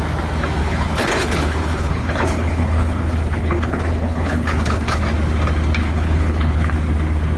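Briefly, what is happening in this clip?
Kubota KX121-3 mini excavator's diesel engine running steadily under working load, with scattered clanks and scrapes of the steel bucket in dirt and rock.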